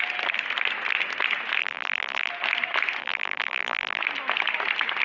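Audience applauding, a steady patter of many sharp hand claps.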